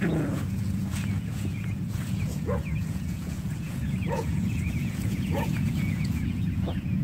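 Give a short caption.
Standard Poodle puppies play-fighting, letting out short, squeaky yips and whines.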